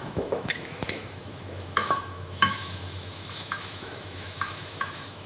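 Beef fillet steak searing in a hot pan: a steady sizzle, with several short clicks and taps as metal tongs turn the steak against the pan.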